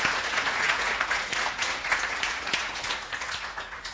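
Audience applauding, the clapping tapering off near the end.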